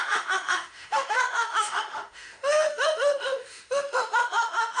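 A woman laughing in four bursts, each a run of quick, high-pitched pulses.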